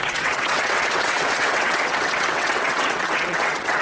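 Audience applause, many people clapping at once, breaking out suddenly at the start and holding steady, easing slightly near the end.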